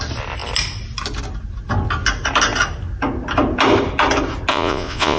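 Screwdriver working the screws that hold the headlight and its mounting on a 1985 Chevrolet S-10: irregular small clicks and short rattles of metal and plastic. One sharp click comes under half a second in, and the clicking grows busier about one and a half seconds in.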